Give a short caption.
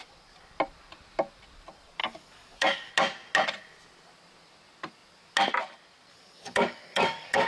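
A metal blade chopping and cutting into the wall of a thick bamboo tube to open a hole: sharp woody knocks in quick runs of several strikes, with short pauses between runs.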